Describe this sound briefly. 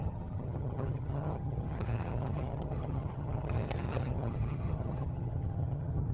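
Honda Gold Wing motorcycle engine idling at a standstill, a steady low hum.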